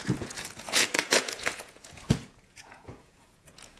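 Plastic wrapping crinkling in irregular rustles as a boxed album is pulled out and handled, with one short thump a little over two seconds in. Quieter in the last second and a half.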